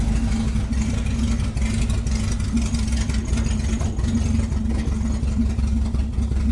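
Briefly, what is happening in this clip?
VW Gol 'quadrado' engine running at idle just after a cold-morning start, heard from inside the cabin. The idle speed shifts a couple of times as the engine settles.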